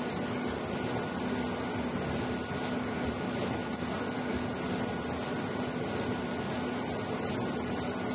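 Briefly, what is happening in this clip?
Large-format roll printer running as it prints and feeds out a sheet, a loud steady mechanical whirr with a low hum and a thin high whine held throughout.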